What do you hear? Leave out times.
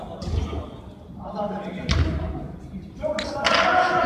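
Footballers shouting to each other across an indoor artificial-turf pitch, with several sharp thuds of a football being kicked, echoing in a large domed hall.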